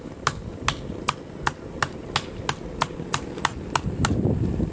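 Kitchen knife chopping the husk off a green coconut: sharp, regular strikes about three a second, getting slightly faster, over a steady high-pitched background tone.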